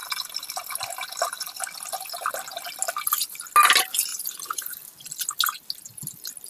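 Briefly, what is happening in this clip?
Tap water splashing and dripping into a steel bowl as raw chicken pieces are rinsed and rubbed by hand.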